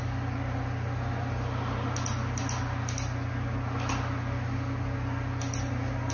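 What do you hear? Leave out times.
Computer mouse clicking irregularly, often in quick pairs, about two dozen clicks in all, over a steady low hum.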